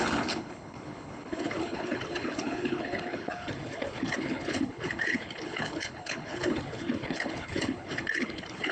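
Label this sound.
DC motor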